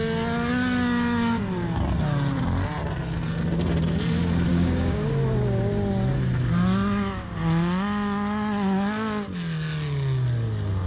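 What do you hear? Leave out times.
Off-road race buggy engines racing around a dirt track, revving up and dropping back again and again as they accelerate and ease off.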